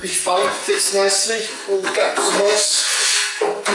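A man talking, with one short sharp knock near the end.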